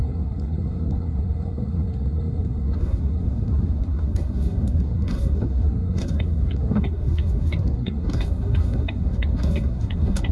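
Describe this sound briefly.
Volvo FH16 truck's diesel engine running low in the cab as it drives slowly.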